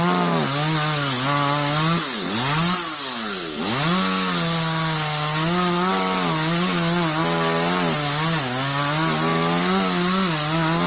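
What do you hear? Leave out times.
Chainsaw cutting into a coconut palm trunk, the engine pitch sagging under load and picking up again several times.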